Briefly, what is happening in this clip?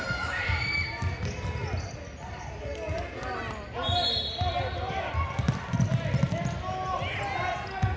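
Basketball game in a big echoing gym: the ball bouncing on a hardwood court and players running, with voices of players and spectators calling out throughout. There are a few short, high squeaks.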